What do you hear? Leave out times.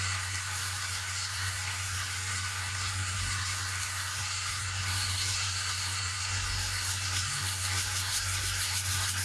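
Pen-style tattoo machine buzzing steadily, a low even hum, as a 3-round-liner needle whip-shades the skin.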